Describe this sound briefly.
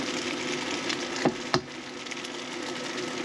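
Bacon, onions, noodles and eggs sizzling steadily as they fry in margarine in a pan, over a steady low hum.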